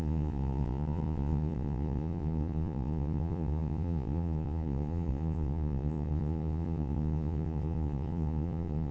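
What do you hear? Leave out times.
Airbus A321-200 passenger cabin noise: a steady low rumble of engines and rushing air that holds even throughout.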